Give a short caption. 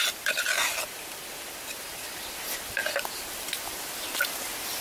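Handling noise as ingredients are set out on a woven bamboo tray lined with banana leaf.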